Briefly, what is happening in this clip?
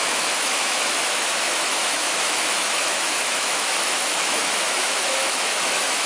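Waterfall: white water rushing down a sloping rock slab, a steady, unbroken rush.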